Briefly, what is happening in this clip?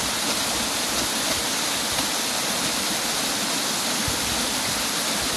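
Steady rush of running water, an even hiss that holds without a break.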